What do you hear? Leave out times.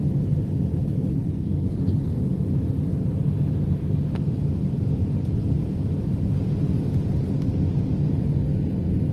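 Steady, loud cabin noise inside an Airbus A320-200 in flight: an even, low roar of engines and airflow.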